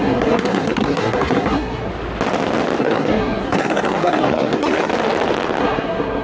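Aerial fireworks shells bursting into crackling stars, a dense rapid crackle throughout, with fresh bursts about two and three and a half seconds in, dying down near the end.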